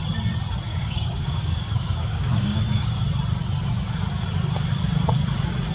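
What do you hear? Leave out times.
Steady high-pitched chorus of forest insects, several shrill tones held unbroken, over a low rumble.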